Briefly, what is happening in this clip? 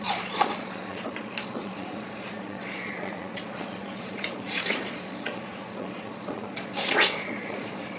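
Close-up eating sounds of juicy watermelon.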